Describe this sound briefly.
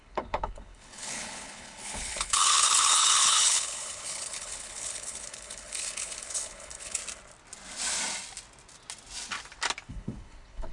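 Tabletop handling: a plastic bag rustling and a dry powder poured in two loud hissing spells, with small taps and clicks of containers between.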